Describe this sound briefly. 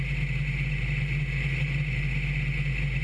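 Brisca F1 stock car's V8 engine idling steadily.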